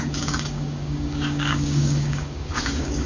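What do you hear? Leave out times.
Pages of an album photobook being turned and handled: faint paper rustles and soft flicks several times.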